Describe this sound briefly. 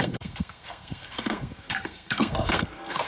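Moulding sand being packed into a steel casting flask with metal ramming rods: an irregular run of dull knocks and scrapes.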